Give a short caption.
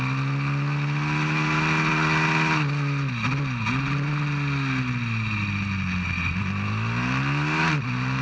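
190cc pit bike's single-cylinder four-stroke engine at racing pace, revving up hard and dropping back again and again, with quick dips in pitch at each gear change.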